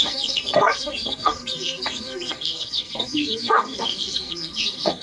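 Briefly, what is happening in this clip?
A brood of chicks peeping constantly in a high, dense chatter, while the mother hen clucks now and then.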